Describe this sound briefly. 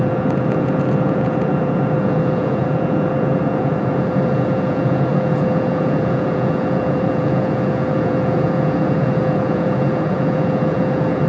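Steady drone of an aircraft in flight heard from inside the cabin: an even rushing noise of engines and airflow with a constant mid-pitched hum over it.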